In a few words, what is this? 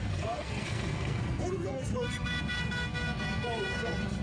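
traffic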